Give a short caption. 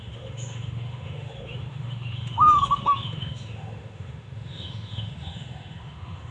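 Zebra dove (perkutut) calling.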